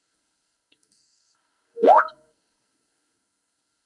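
A single short plop-like blip about two seconds in, its pitch rising steeply, lasting about a third of a second, in otherwise near silence.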